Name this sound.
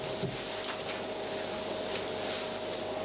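dust extractor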